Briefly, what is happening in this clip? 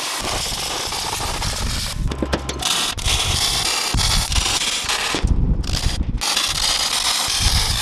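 Sheet-metal fabrication on a steel frame, heard in quick edited cuts.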